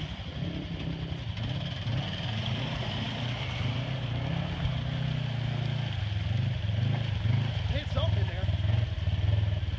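Side-by-side UTV engine running under load as it churns through deep muddy water, its pitch wavering up and down and growing a little louder toward the end.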